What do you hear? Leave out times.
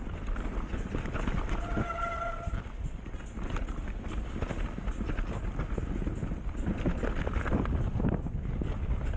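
Mountain bike descending a muddy dirt trail at speed: wind on the camera microphone, tyre and trail noise, and the bike rattling over bumps.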